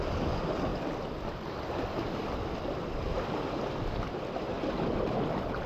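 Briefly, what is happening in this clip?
Sea waves washing against shoreline rocks, with wind buffeting the microphone.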